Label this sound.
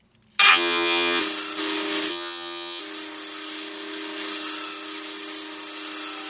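power tool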